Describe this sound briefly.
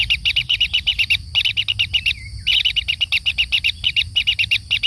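Kingfisher nestlings in their earth burrow giving begging calls.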